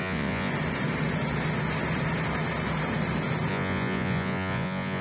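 Ford diesel tractor engines running hard at full load, a steady loud drone, as the tractors pull against each other in a tug-of-war.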